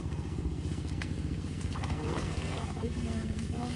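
Small engine-driven water pump running steadily with a low, fast, even beat, pumping floodwater out of a rain-soaked field.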